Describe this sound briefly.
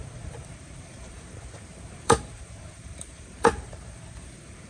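Meat cleaver chopping raw chicken on a wooden cutting board: five sharp chops, irregularly spaced.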